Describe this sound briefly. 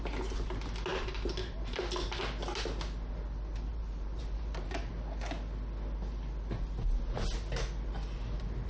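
Scattered sharp clicks and short bouts of clattering from small objects being handled, over a steady low hum.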